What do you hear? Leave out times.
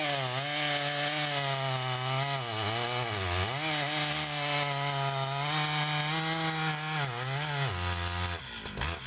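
Stihl MS 881 Magnum 121.6 cc two-stroke chainsaw running.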